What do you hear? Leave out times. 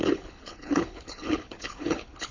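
Crushed ice being chewed.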